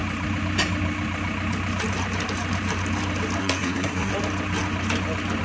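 JCB backhoe loader's diesel engine idling steadily, holding a suspended concrete well ring, with a sharp click at the very start.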